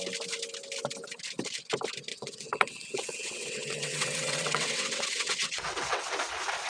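Scattered clicks and soft knocks of a hand wiping and handling a car's plastic dashboard and instrument trim, with faint low steady tones at times. From about six seconds in a steady hiss takes over.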